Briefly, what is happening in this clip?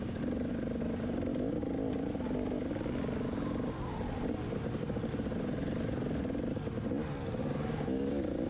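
KTM 300 XC-W Six Days single-cylinder two-stroke engine heard close up from the bike, revving up and down continually as the throttle is worked.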